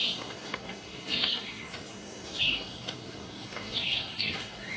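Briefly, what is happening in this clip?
Songbirds calling.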